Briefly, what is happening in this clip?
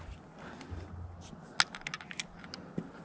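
Spinning rod and reel being handled.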